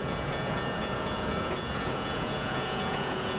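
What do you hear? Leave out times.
Napa Valley Wine Train passenger cars rolling past a grade crossing, their wheels running steadily on the rails, while the crossing signal's bell rings continuously.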